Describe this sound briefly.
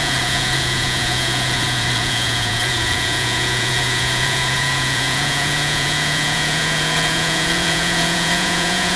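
Formula Ford race car's four-cylinder engine, loud from the cockpit, under way.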